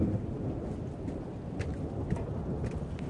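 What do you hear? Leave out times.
Low thunderstorm rumble and wind noise on a phone's microphone, uneven in loudness, with scattered sharp clicks and knocks from the phone being handled.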